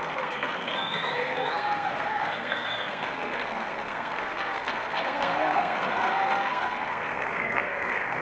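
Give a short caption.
A roomful of senators applauding, with voices calling out and talking over the clapping.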